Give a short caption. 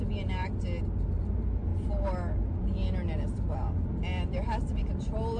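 Steady low drone of road and engine noise inside the cab of a moving vehicle, under a woman's talking.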